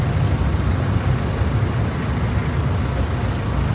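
Steady low engine and road rumble of a taxi, heard from inside its passenger cabin.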